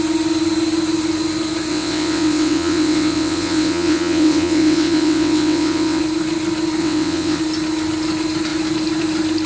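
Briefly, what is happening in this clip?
Rotary three-layer detergent tablet press running steadily: a loud, even machine hum with one strong steady tone and a fine, fast ripple in it.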